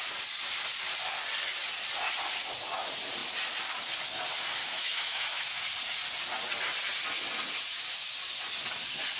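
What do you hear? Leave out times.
Compressed-air paraffin gun spraying a penetrating-oil mix in a steady, loud hiss.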